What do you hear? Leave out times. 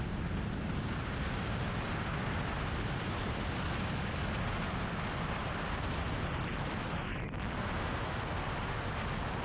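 Loud, steady rush of wind buffeting the camera microphone during a fast tandem zip-line descent.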